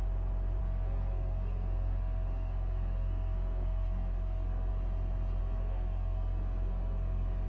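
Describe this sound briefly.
Bobcat skid steer's diesel engine running steadily, heard from inside the cab: a constant low drone with a steady higher whine over it.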